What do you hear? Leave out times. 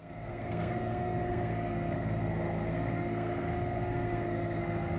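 Tractor engines running steadily under load during a mud recovery, with a deep, constant hum.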